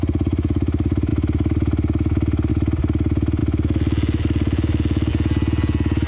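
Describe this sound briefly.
Dirt bike engine idling steadily, revved up and back down briefly a few times.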